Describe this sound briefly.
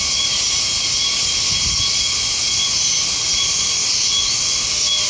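Cicadas singing: a continuous high-pitched chorus with a steady pulsing tone, bird-like enough to be taken for birds. A late-season cicada still calling in November, expected to go on for about another month.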